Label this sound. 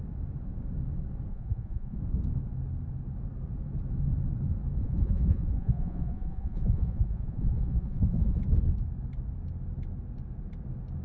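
car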